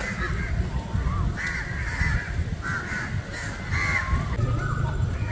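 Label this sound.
bird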